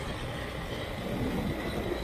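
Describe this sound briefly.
Heavy diesel earthmoving machines running at work: a crawler loader and Sumitomo hydraulic excavators, with metallic squealing and clanking from steel tracks.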